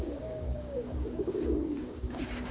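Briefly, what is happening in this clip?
Domestic pigeons cooing.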